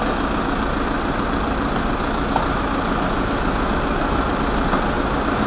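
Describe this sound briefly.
Passenger van engine idling with a steady hum.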